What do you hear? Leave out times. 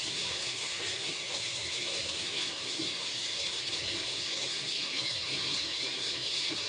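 Popcorn machine running with a steady hiss.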